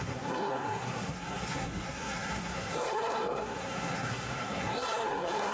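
Diesel locomotive horn sounding three blasts about two seconds apart, the first short and the other two longer, over the steady rumble of the moving train.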